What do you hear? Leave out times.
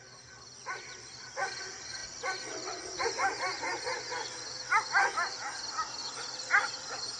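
Outdoor ambience of birds chirping and calling over a steady high-pitched buzz, with short calls scattered throughout.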